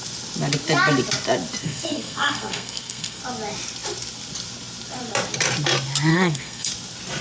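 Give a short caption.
Lumpia frying in shallow oil in a stainless steel skillet, sizzling, while metal tongs click and scrape against the pan as the rolls are turned over, with sharp clicks scattered throughout.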